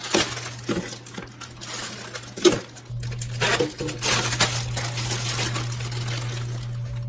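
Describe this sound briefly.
A clear plastic bag crinkling and rustling as it is handled.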